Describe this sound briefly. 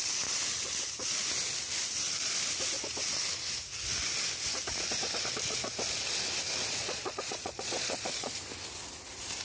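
Dry oak leaves rustling and crackling as a hen digs and scratches in a deep leaf pile, with the hen clucking in several short runs of rapid low clucks.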